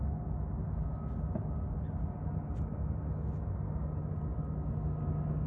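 Steady low rumble of outdoor background noise with a faint steady hum running under it.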